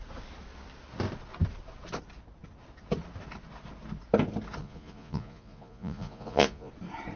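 Irregular knocks and clicks of hand work on old, rusted screws in the motorhome's dash frame, with the sharpest knocks about halfway through and near the end.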